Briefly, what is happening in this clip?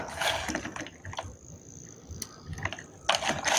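Water-soaked lumps of Nakumatt dry clay being squeezed and crumbled between wet fingers under water, in four crackly, squelching bursts with quieter handling between them.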